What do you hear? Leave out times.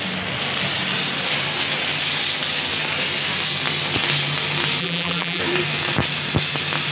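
MIG welding arc crackling steadily.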